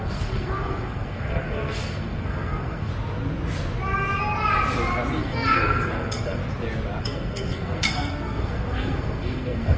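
Indistinct voices of several people in a large, echoing gym hall, with a few louder calls about halfway through and a few sharp knocks near the end.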